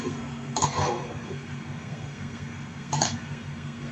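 Two computer mouse clicks, about two and a half seconds apart, over a faint steady low hum.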